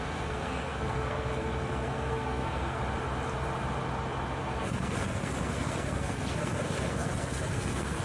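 Fire engine running with its pump engaged, a steady hum with a few held tones. About four and a half seconds in, this gives way to the hiss of a fire hose spraying water, with the engine still droning underneath.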